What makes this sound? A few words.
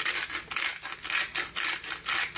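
spoon stirring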